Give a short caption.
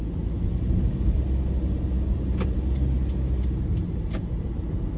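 Car driving along a town street: steady engine and road rumble.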